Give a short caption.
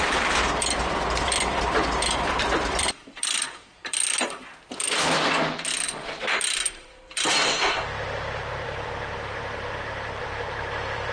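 Diesel truck engine idling with a steady low rumble, while load chains clank and a chain binder is worked.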